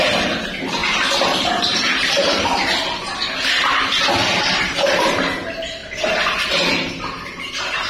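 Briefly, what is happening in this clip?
Water splashing and sloshing in a small plastic baby bathtub as hands scoop and rub water over a baby monkey being bathed, in irregular splashes.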